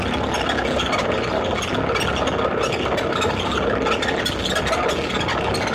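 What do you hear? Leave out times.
Dense, droning noise soundscape from a stage performance's soundtrack.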